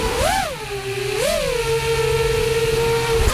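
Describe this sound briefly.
FPV quadcopter's brushless motors and propellers whining in flight, the pitch swooping up and down quickly with the throttle over a noisy rush of air.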